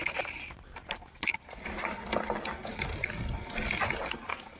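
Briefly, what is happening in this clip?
Electric fat bike ridden over a rough track: a rumble from the tyres with irregular clicks and knocks as the bike jolts over bumps.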